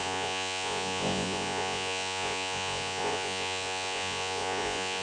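800FL vapor honing cabinet blasting an aluminum heat sink with glass-bead slurry at 90 PSI: a steady hiss of compressed air and slurry from the blast gun. One brief knock just over a second in.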